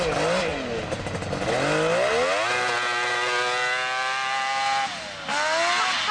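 Two-stroke engine of a track-converted Can-Am Maverick X3 side-by-side revving up under load. It holds a steady high pitch for about two seconds, drops off about two-thirds of the way in, then climbs again. The driver takes the steady top end for the gearing problem the tracks bring, the speed topping out at around 40.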